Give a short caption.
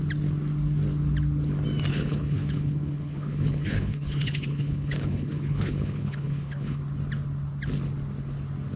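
Hummingbirds chipping.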